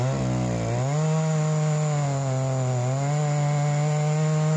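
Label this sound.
chainsaw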